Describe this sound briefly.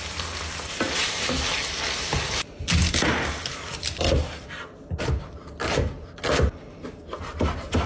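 Food-prep sounds: a kitchen knife tapping on a wooden cutting board as tomatoes are diced, with spoon and bowl clinks and stirring. Many sharp knocks run throughout.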